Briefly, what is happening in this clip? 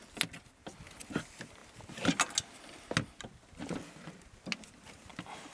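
Irregular metallic clicks and knocks of a socket tool being worked onto the serpentine belt tensioner's bolt, with handling noise in between.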